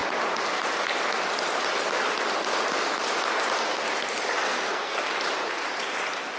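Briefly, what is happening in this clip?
A church congregation of schoolchildren applauding.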